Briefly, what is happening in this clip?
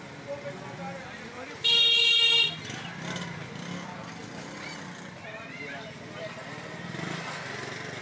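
Busy street ambience with people's voices and passing motorcycles.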